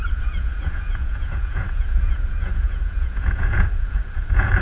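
Wind rumbling on the microphone over open harbor water, with birds calling faintly and a few short brighter sounds in the second half.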